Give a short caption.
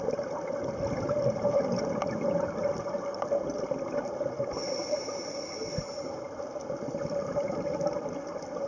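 Underwater sound of a scuba diver breathing through a regulator.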